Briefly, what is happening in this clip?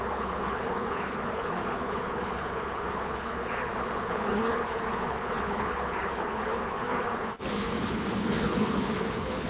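Honeybees buzzing at a hive entrance: many bees flying in and out of the entrance hole, making a steady hum.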